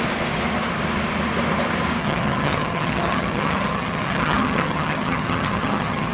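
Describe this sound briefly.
Diesel engine of a long-reach demolition excavator running steadily under load as its hydraulic arm works, with a few faint clatters of debris.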